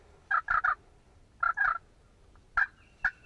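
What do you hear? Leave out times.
Wild turkeys calling close by.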